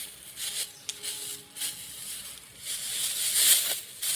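Rustling, crackling noise that swells in two louder surges in the second half.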